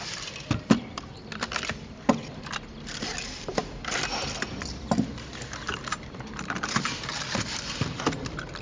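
Irregular metal clicks and clacks of AK rifles being handled and stripped, parts snapping and sliding, with a few louder knocks.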